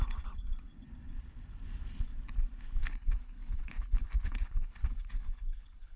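Quick, uneven footsteps crunching through snow, with strong wind buffeting the microphone as a steady low rumble.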